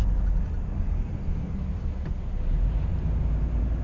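Heavy goods truck driving slowly, its diesel engine and road noise making a steady low rumble inside the cab.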